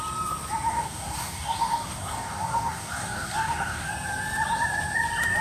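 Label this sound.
bird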